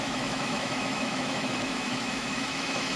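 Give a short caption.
Flashforge Adventurer 5M Pro CoreXY 3D printer running a high-speed print: a steady mechanical whir with a few steady tones.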